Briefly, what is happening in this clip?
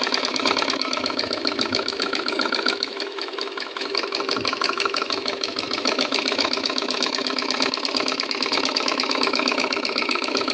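Domestic sewing machine stitching through cotton fabric in a fast, even run of stitches.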